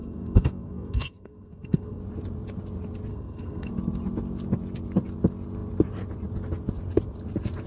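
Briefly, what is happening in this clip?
White plastic spatula stirring thick banana-bread batter in a glass mixing bowl: scattered clicks and taps of the spatula against the glass.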